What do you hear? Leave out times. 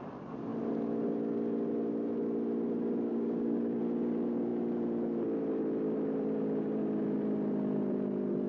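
The 426 Hemi V8 of a drag-racing pickup accelerating hard, its pitch rising, breaking at a gear change, rising again.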